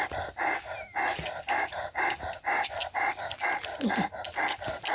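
A dog panting rapidly and steadily, about four breaths a second.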